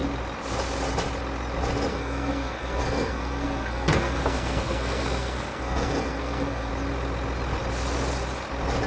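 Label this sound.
engine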